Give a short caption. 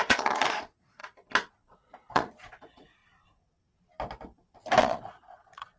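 Plastic model-kit sprues (parts trees) rattling and clattering as they are handled and laid on a table, in several short bursts.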